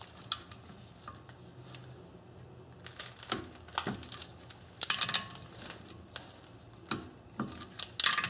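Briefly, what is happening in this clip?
Torque wrench and socket tightening the hub-to-rotor bolts on a Honda Accord front hub: irregular metallic clicks and clatter from the ratchet and socket, as each bolt is brought to 40 foot-pounds in a crisscross pattern.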